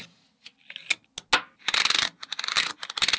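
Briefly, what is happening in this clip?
Small neodymium magnet balls clicking as they snap together and onto the ball structure.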